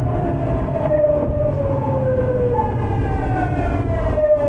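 Tokyu 9000 series train's early Hitachi GTO-VVVF inverter whining in repeated falling tones, each glide dropping and then jumping back up to a higher pitch, over a steady low rumble of wheels on the track. The falling inverter pitch is the sign of the train slowing under braking.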